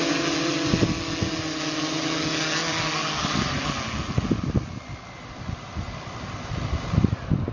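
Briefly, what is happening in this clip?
Quadcopter drone's electric motors and propellers whining in flight, several tones drifting slowly in pitch.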